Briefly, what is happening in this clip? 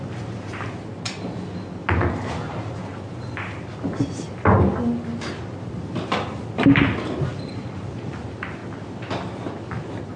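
Billiard balls clicking against each other now and then as the referee gathers and racks them in the triangle for the next frame.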